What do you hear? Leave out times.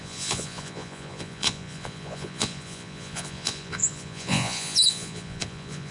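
A hard card squeegee working window tint film along the bottom edge of a windshield from inside the car: irregular sharp clicks and taps of the card against the glass.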